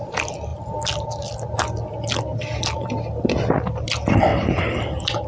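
Close-miked chewing of a mouthful of rice, with wet mouth clicks and smacks roughly every half second over a faint steady hum.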